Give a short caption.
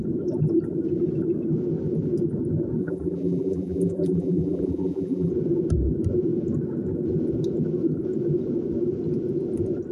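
A large pan of thick chili being stirred with a spoon.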